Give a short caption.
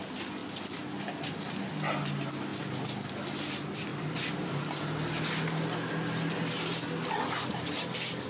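A beagle and a basset hound play-fighting, with low, drawn-out dog vocal sounds and scattered sharp clicks and scuffles on the tiled floor.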